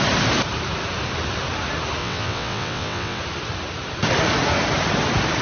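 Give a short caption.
Steady rush of floodwater pouring through a collapsed beaver dam.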